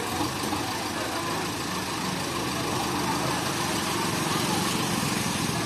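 JCB 3DX backhoe loader's diesel engine running steadily.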